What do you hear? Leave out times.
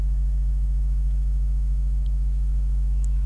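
Steady low electrical hum, like mains hum picked up on the recording.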